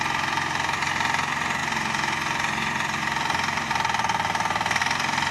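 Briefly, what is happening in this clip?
Engine of a small wheeled mini excavator running steadily while the bucket arm digs soil.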